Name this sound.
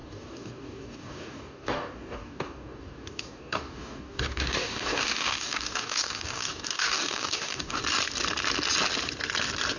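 card pack wrapper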